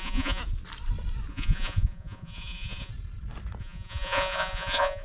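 Livestock bleating several times in wavering, trembling calls: a short one at the start, a high thin one about halfway through, and a stronger, longer bleat near the end.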